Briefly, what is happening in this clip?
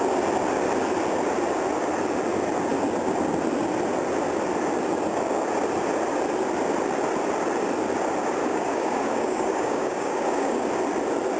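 An SNCF BB 27000 electric locomotive hauling a freight train of grain hopper wagons passes at speed, with a steady rumble and rattle of wheels on the rails.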